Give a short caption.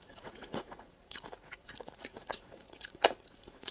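Close-up chewing and crunching of fried chicken, with many sharp, irregular crunches from the crisp coating between softer chewing.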